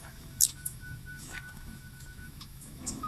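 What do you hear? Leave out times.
Hummingbirds giving a few short, very high, thin chips.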